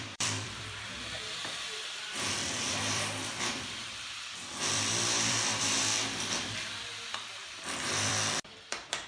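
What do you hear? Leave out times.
Bricklaying sounds: a trowel scraping mortar and knocks as bricks are tapped into a mortar bed.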